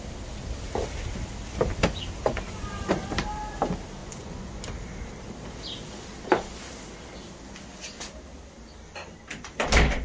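Scattered clicks and knocks, a short squeak about three seconds in, and a louder thump about nine and a half seconds in.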